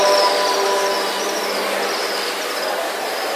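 The end of a chanted male voice dying away in the echo of a large domed stone hall, its held notes fading out about a second in. After that there is a steady hiss of room sound with faint high chirps.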